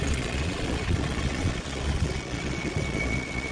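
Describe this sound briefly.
Street traffic: cars driving past.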